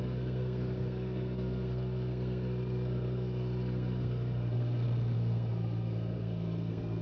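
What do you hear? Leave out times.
Motorcycle engine running at steady highway cruising speed under wind and tyre noise.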